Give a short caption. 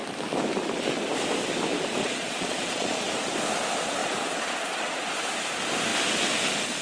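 Heavy storm surf driven by a hurricane, waves breaking and washing up the beach in a steady rush of white noise.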